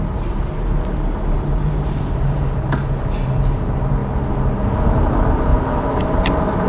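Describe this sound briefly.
Fat-tire electric bike with a 750 W motor under way.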